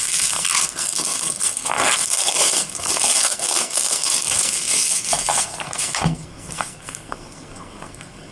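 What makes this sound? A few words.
plastic wrap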